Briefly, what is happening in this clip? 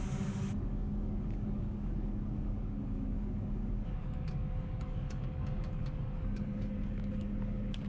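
John Deere 9760 combine running steadily under load while harvesting soybeans, a constant engine and machinery hum.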